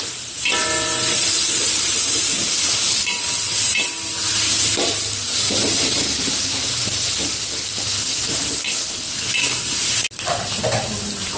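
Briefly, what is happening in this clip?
Sliced red onion and tomato halves sizzling in hot oil in a wok, stirred with a metal spatula that scrapes and clinks against the pan, now and then with a brief ringing scrape.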